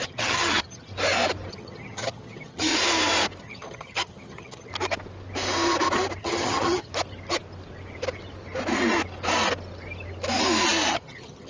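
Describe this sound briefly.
Cordless drill/driver running in repeated short bursts, driving screws into the timber frame.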